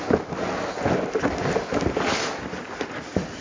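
Shipping bag and its paper wrapping rustling and crinkling as a hand digs through them, an uneven run of crackles and small snaps.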